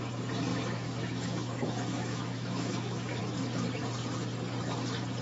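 Aquarium filter running: a steady trickle and splash of water with a constant low hum, and a single sharp click about one and a half seconds in.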